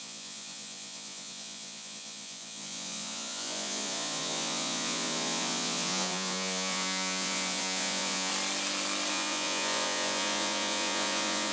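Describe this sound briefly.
Saito 200 twin-cylinder model-aircraft engine on its first run, idling.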